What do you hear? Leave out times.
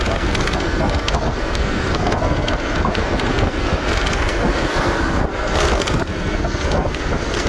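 Car driving: a steady deep road rumble under wind noise on the microphone.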